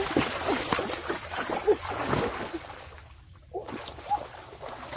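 Muddy shallow water splashing and sloshing as hands grope through it for fish. It is busiest for the first three seconds, then quieter with a few splashes after that.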